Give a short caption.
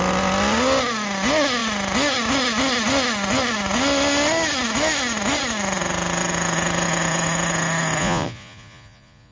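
Small single-cylinder two-stroke .28 nitro glow engine in an RC buggy, running on 16% nitro fuel. The pitch swings up and down several times as the throttle is blipped with the wheels off the ground.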